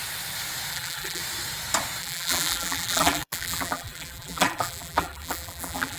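Mashed potato stuffing sizzling steadily in a hot pan after a sprinkle of water. From about three and a half seconds in, a wooden spatula scrapes and knocks against the pan in quick, irregular strokes as the potatoes are stirred, over a fainter sizzle.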